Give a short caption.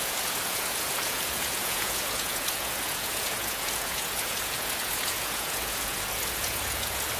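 Steady rainfall, an even hiss of many drops splashing down.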